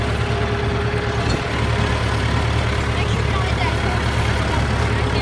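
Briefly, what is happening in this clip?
John Deere tractor's diesel engine running steadily while pulling a grain drill, heard from the operator's seat.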